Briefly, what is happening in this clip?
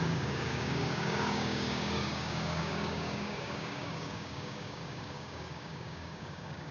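Motor vehicles passing by one after another. Each engine sound swells and fades.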